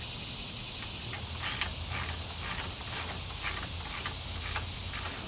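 Socket ratchet clicking in short repeated strokes, about two clicks a second, as the rack's bolts are tightened, over a steady chirring of crickets.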